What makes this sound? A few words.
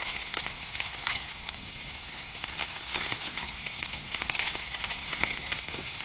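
frying bacon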